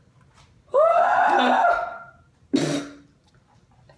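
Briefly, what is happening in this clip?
Boys gagging and retching over a bowl after drinking a disgusting mixture. A short retch comes first.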